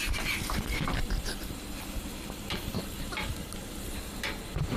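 A flat steel spatula scraping and clicking against an iron tawa as batter-coated eggplant slices are lifted and flipped: a string of short, separate scrapes and taps.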